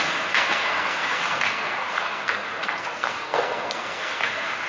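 Ice hockey play on the rink: a steady hiss of skates on the ice, broken by a string of sharp clacks of sticks and puck, the loudest about half a second in.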